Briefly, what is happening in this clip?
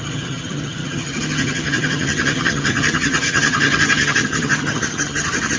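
Graphite drawing pencil shading on paper: faint, repeated strokes of the lead across the sheet.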